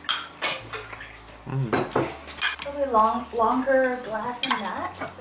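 Cutlery and dishes clinking at a dinner table: irregular taps and scrapes of utensils on plates, with a brief voice-like hum in the middle.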